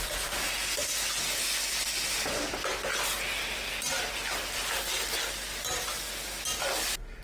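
Chicken pieces sizzling over high heat in a wide steel pan, being cooked dry. A slotted spatula stirs them, with several scrapes and knocks against the pan. The sizzle cuts off suddenly near the end.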